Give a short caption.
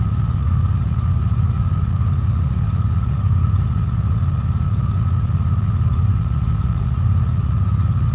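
DeLorean's 3.0-litre PRV V6 idling steadily in gear at about 750 RPM through its exhaust, a low, even drone.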